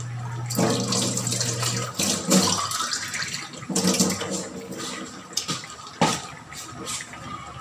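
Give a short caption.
Spoon and dishes clinking and clattering.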